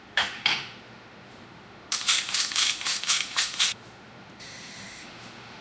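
Two sharp clicks, then a spice jar shaken quickly over a dish of raw potato wedges: about eight to ten rapid rattling strokes lasting a little under two seconds.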